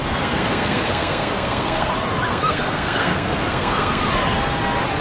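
Surf of the incoming tide breaking and washing over a crowd of Cape fur seal pups, a steady rush of water, with faint wavering calls from the pups above it.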